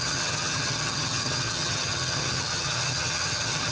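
Shop machinery running steadily: an even whirring noise over a constant low motor hum.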